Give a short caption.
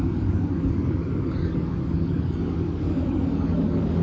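A 2014 Thomas C2 school bus's Cummins ISB 6.7 inline-six turbodiesel idling steadily.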